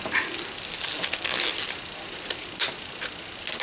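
Plastic wrap crinkling and tearing as it is picked off a mist spray bottle's sprayer nozzle, with a few sharp clicks near the end.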